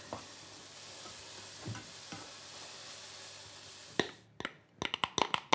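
Finely chopped leeks and carrots sizzling as they fry in a pan, stirred with a spatula that knocks lightly a few times. The sizzle stops about four seconds in, and near the end comes a quick run of clicks and knocks of a utensil against cookware.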